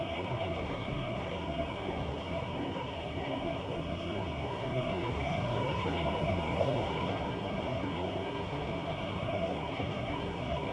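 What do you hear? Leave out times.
Jet aircraft engine running steadily.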